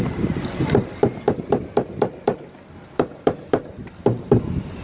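Soft-faced mallet tapping a chainplate in a sailboat's deck, sharp strikes about four a second in short runs with brief pauses, working a tight chainplate loose from the deck.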